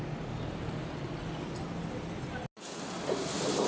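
Steady low hum of street traffic and an idling engine, which cuts off abruptly. Then come the loud hiss and sizzle of food frying in woks on a restaurant gas range, with a ladle clattering in the wok near the end.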